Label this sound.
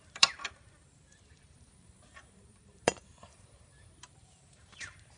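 hand tools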